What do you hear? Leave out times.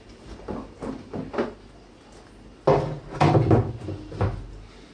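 Knocks and rattles of a lid being fitted onto a glass tank: a few light knocks.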